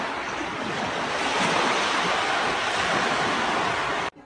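Ocean surf washing onto a sandy beach, a steady rushing that cuts off suddenly a little over three and a half seconds in.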